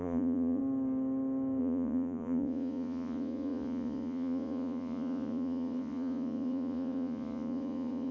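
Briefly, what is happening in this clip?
Two-stroke snowmobile engine running at high revs, held steady for long stretches with a few quick throttle lifts and blips.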